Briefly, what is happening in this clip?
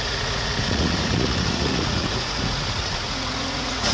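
Engine of a truck-mounted forklift running.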